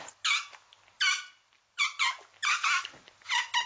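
A person making a run of short, high-pitched squeaky sounds with the mouth, about eight in an uneven rhythm, several falling in pitch.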